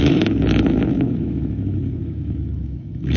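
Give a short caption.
Ford 5.4 Triton V8 exhaust through pre-cat true dual straight pipes.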